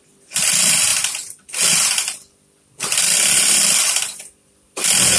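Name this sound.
sewing machine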